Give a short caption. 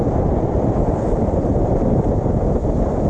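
Steady low rumble of a car driving, road and wind noise with wind buffeting the microphone.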